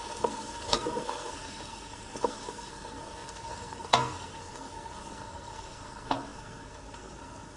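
Tomatoes and onions sizzling in hot oil while a slotted wooden spatula stirs them in the pan, with a few knocks of the spatula against the pan, the loudest a little past halfway. This is the frying of freshly added tomatoes into the onion and ginger-garlic base of a pulao masala.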